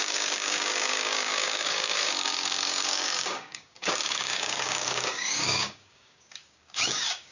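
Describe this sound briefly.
Bosch 12V impact driver driving a screw into a wooden 2x4. The motor whines up.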